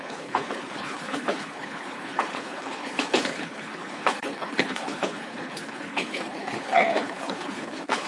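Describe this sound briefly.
Running sound of a KiHa 47 diesel railcar with its original DMF15HSA engine, heard from on board: a steady rolling rumble with wheels clacking over rail joints.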